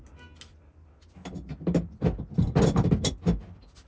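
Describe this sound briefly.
Steel machine parts handled on a workbench.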